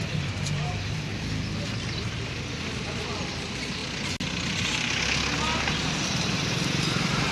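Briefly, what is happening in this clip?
Busy street traffic: motorbike and car engines running and passing, over a steady road noise, with a few voices in the background.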